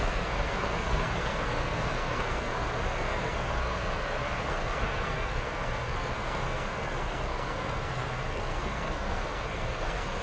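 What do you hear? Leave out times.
Steady city rain falling, an even hiss of drops over a continuous low rumble underneath.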